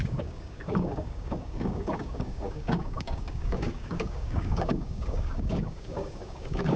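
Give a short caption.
Wind buffeting the microphone in gusts, with many short rustles and light knocks from hands handling fishing line and a bamboo rod at the boat's side.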